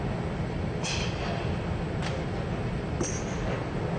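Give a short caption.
A golf club clicking against a ball on artificial turf on short chip shots: a few clicks.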